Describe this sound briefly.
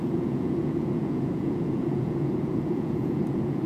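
Airliner cabin noise in flight: a steady, even low rush of engine and airflow noise heard from inside the cabin, with a faint steady hum.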